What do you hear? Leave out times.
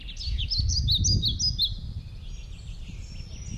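Small songbirds singing.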